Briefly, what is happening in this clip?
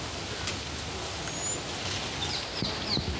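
Birds chirping outdoors.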